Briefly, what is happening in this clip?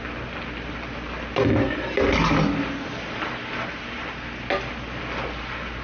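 A cooking utensil knocking and scraping against a pan while stirring food, over a low steady sizzle. Scattered light clicks.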